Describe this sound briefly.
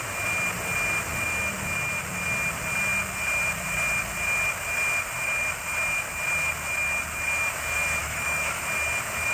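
NOAA 19 weather satellite's APT image signal, FM-demodulated by an RTL-SDR receiver.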